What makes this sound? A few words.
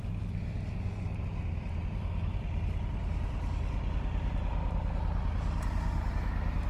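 motorcycle engine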